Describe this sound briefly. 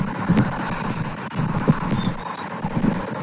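Bald eagles on the nest giving thin, high whistled calls.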